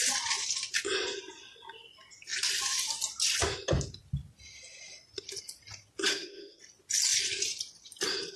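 Lemon halves being squeezed by hand over a plastic bowl: faint, wet squeezing sounds in five or six short bursts, with one sharp click about three and a half seconds in.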